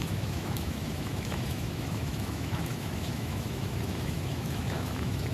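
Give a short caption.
Steady rain falling on pavement, with many small drips and patters.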